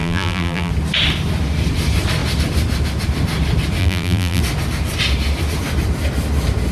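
Colored pencil rubbed quickly back and forth over paper laid on leaves, a steady scratchy scraping of repeated strokes, making a leaf rubbing. A single sharp tap about a second in.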